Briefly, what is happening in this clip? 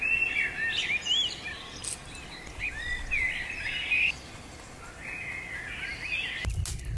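Birds chirping over a low rumble.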